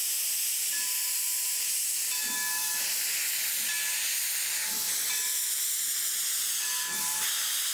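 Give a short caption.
Baldwin Locomotive Works No. 26 steam locomotive starting a passenger train: a loud steady hiss of steam from its open cylinder cocks.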